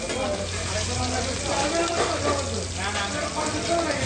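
Hilsa fish pieces and eggplant slices sizzling in oil on a large flat metal griddle, steady throughout, while a metal spatula is worked over them.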